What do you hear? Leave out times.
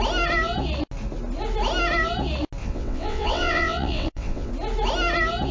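A young child saying "meow" in a cat-like voice.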